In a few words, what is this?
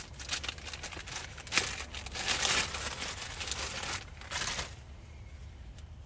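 twigs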